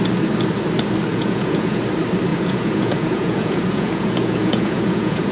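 Maltese dog chewing: faint, irregular little clicks from its mouth over a steady low hum.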